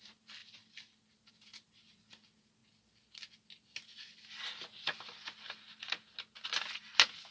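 Handling of a paper instruction booklet: faint rustling and light clicks, growing busier about halfway through, with a sharp click near the end. A faint steady hum runs underneath.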